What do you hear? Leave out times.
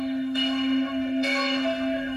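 A church bell ringing.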